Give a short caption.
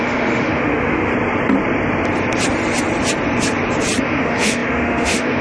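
Steady hiss of background noise throughout.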